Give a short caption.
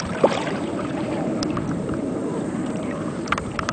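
Shallow sea water splashing and lapping close to the microphone.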